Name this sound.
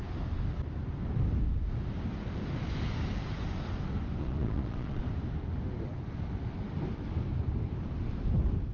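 ocean surf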